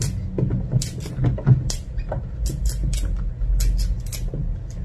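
Bananas being broken off their bunches by hand: an irregular string of sharp snaps and clicks as the stems break.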